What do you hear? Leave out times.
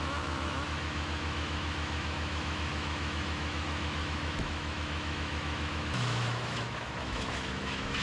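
An engine idling steadily with a low, even hum.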